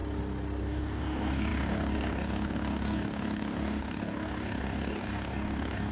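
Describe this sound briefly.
Clone 212cc single-cylinder four-stroke engine on a long-tail mud motor running steadily, pushing the boat under way.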